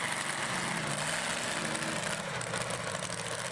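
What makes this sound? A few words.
truck engine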